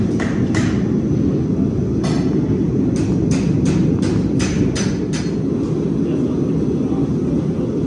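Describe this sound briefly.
Busy barn ambience: a steady low rumble with background voices and scattered, irregular sharp knocks and taps.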